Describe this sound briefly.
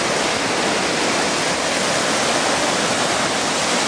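Small wind-driven sea waves breaking and washing up a stony beach: a steady, continuous rushing of surf.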